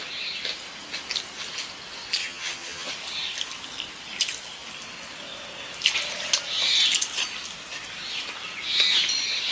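Eating sounds of chicken biryani eaten by hand: scattered wet mouth clicks and smacks of chewing, with fingers squishing and mixing rice on banana leaves.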